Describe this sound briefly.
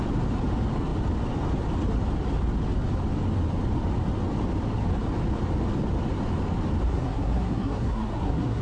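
A car driving at speed, heard from inside the cabin: a steady low rumble of road and engine noise with a rush of air over it.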